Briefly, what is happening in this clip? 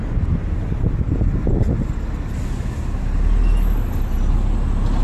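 Engine and road noise of a city bus heard from inside as it drives.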